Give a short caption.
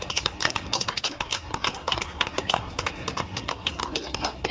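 Scattered applause from a small group of people.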